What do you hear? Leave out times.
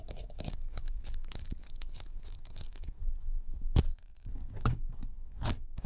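A small hybrid stepper motor being taken apart by hand: a steady run of sharp metallic clicks and knocks with scraping as the casing, end cap and parts are handled and the toothed steel rotor is drawn out of the housing.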